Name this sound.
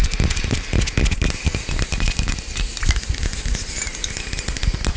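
glass bottle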